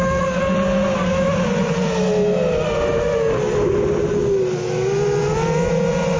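FPV quadcopter's brushless motors and propellers whining over a steady rumble of prop wash and wind, heard close up from on board. The pitch sags about three and a half seconds in as the throttle eases, then climbs back.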